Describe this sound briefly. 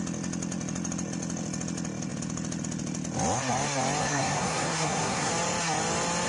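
Newly assembled two-stroke chainsaws on a test run.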